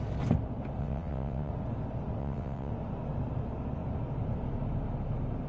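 Car heard from inside the cabin while driving: a steady low rumble of engine and road noise, with one sharp click about half a second in.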